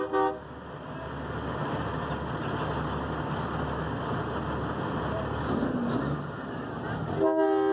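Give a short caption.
Semi trucks rolling past with their diesel engines running, and truck air horns blasting.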